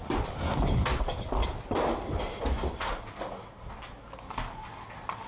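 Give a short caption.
A run of sharp cracks and knocks.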